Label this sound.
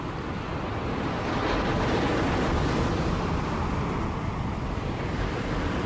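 ocean waves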